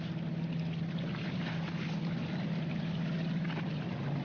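Fishing boat's engine running steadily: a low hum under a constant rush of noise.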